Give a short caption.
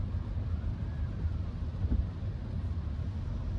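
Steady low rumble inside a Hyundai HB20 1.6's cabin in slow traffic in the rain: engine, road and rain noise.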